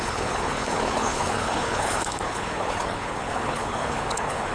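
Steady outdoor background noise with a single sharp knock about two seconds in, as a man hangs his weight on a wooden pole crossbeam, lets go and walks across dirt and leaf litter.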